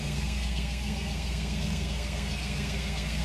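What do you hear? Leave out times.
1962 Chevrolet Corvette 'Fuelie', its fuel-injected 327 V8 idling steadily.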